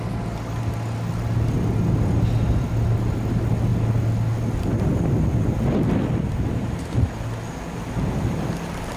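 Wind rumble on the microphone and tyre noise as a bicycle rolls down a concrete parking-garage ramp, over a steady low hum, with a single knock about seven seconds in.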